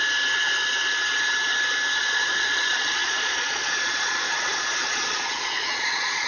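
Handheld hair dryer running steadily: a loud rush of blown air with a steady high whine, aimed at a canvas to melt wax crayons.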